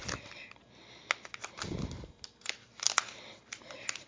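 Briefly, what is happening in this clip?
A small blind bag's wrapper being opened in the hands.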